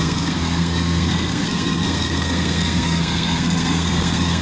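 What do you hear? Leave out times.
Kubota rice combine harvester's diesel engine running steadily under load as the machine cuts rice, a low hum with a higher whine over it, growing a little louder as the harvester comes closer.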